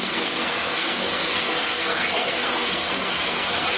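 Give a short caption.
Water running from a tap into a corner spa bath as it fills, a steady rushing splash.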